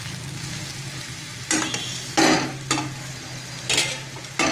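A steel spatula stirs and scrapes spiced potato pieces around a frying pan, with a faint sizzle of oil. About five sharp scrapes come in the second half, over a steady low hum.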